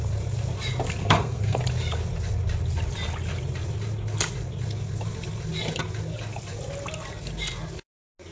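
Hands squeezing and swishing raw mutton pieces in a steel bowl of water: wet squelching and sloshing with scattered splashes and clicks, over a steady low hum. The sound drops out briefly near the end.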